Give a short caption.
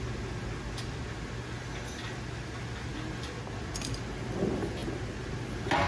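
Steel bumper brackets and plates clanking and knocking against each other as they are fitted together by hand: irregular sharp metallic knocks with pauses between.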